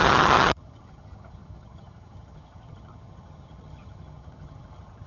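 Heavy rain as a loud, even hiss that cuts off abruptly about half a second in, leaving only a faint low rumble.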